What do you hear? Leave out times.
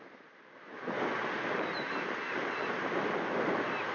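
Strong wind buffeting the microphone. It eases off.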